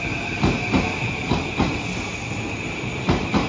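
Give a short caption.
JR East E235 series 1000 subseries electric train departing: the traction inverter and motors whine, with faint tones rising in pitch as it starts to accelerate over a steady high tone, while the wheels clack over rail joints in repeated pairs as the cars pass.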